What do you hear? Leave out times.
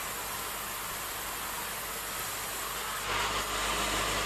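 Sawmill band saw running and cutting timber as a squared cant is fed through the vertical blade: steady machine noise that switches abruptly several times between louder stretches with a deep hum and lighter, quieter stretches.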